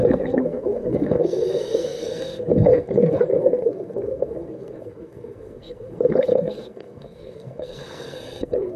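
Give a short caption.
A scuba diver breathing through a regulator underwater: four drawn-out hissing breaths, with the gurgling, bubbling rumble of exhaled bubbles between and around them.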